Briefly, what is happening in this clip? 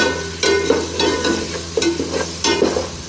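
Chicken pieces sizzling in hot oil and masala in an aluminium pot.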